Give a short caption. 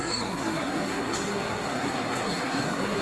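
Small songbirds chirping with short high calls and quick sweeps, scattered through a steady background hiss of forest ambience.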